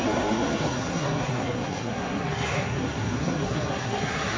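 Passenger train arriving at a platform, its coaches rolling past at speed with a steady rumble of wheels on the rails.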